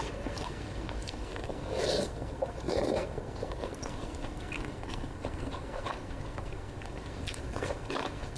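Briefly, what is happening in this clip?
Close-miked chewing and crunching of a spicy salad with crisp raw vegetables: many small crunches throughout.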